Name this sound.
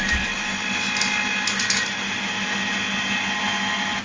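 printer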